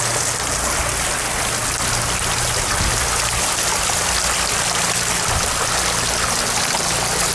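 Steady splashing and trickling of overflowing urn fountains: water welling up through the tops of stacked-stone urns and spilling gently down their layered sides.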